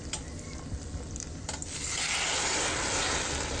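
French toast frying in hot canola oil in a nonstick pan: a faint sizzle with a few light clicks, swelling about halfway through into a louder steady sizzle as a second egg-soaked slice goes into the pan.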